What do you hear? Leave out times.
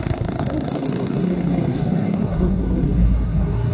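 Several small motorcycle and scooter engines running and revving together as a group of riders moves off.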